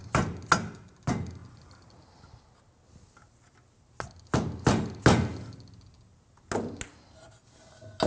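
Hammer tapping the top of a lower control arm's inner shaft through a plastic insert, in three bunches of sharp knocks, about ten in all, each with a short ring. The taps center the shaft in its new Delrin-and-aluminium Del-A-Lum bushings.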